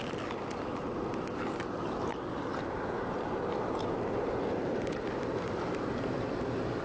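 Close rustling and scraping as an elk's muzzle and fur brush against the camera, a steady noise with scattered clicks.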